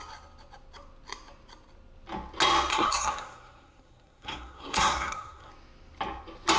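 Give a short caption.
Eastwood bench-mounted lever shear cutting a steel disc.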